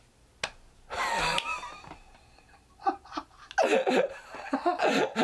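A man's voice: a short, sharp breathy outburst about a second in, after a single click, then untranscribed mumbled vocal sounds from about three seconds on.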